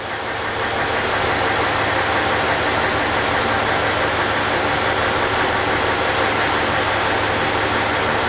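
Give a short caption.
KiHa 110-series diesel railcar idling at a station platform.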